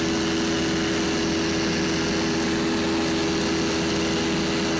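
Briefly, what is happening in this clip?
1946 Stinson 108's piston engine and propeller droning steadily in flight, heard from inside the cabin.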